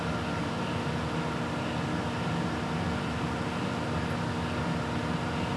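Microwave oven running with a steady, even hum, heating a bag of microwave popcorn before any popping is heard.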